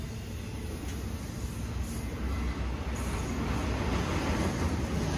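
Train running through the station: a loud, continuous rumble of wheels on rail that swells to its loudest around four to five seconds in.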